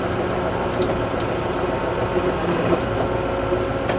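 Kubota M5-091 tractor's four-cylinder diesel engine running steadily, heard from inside the cab, with a few light clicks.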